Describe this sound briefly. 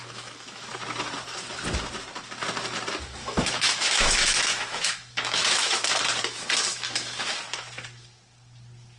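Plastic bag of shredded mozzarella crinkling in several bursts as the cheese is shaken out over a pizza, with a couple of sharp taps in between.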